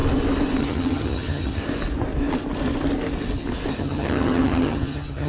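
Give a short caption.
Mountain bike rolling fast down a dirt singletrack, its knobby tyres giving a steady hum over a rough rumble, with rattles and knocks from the bike as it hits bumps.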